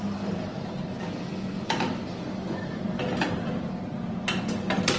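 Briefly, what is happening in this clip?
Irregular metallic knocks and clanks of sheet-steel shelves and fittings of a supermarket gondola rack being set into place on slotted steel uprights. There are about fifteen separate sharp knocks, a few of them louder than the rest.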